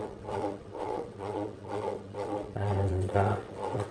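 A man's low, indistinct voice murmuring in short bits, with a held low hum about three seconds in.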